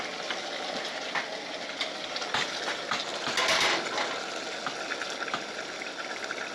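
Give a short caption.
Vegetables sautéing in olive oil in a nonstick saucepan, a steady sizzle.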